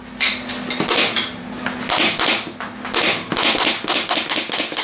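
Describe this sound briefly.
Pneumatic brad nailer firing in quick succession, a sharp crack with each nail it drives through the pine pallet slats into the plywood backing.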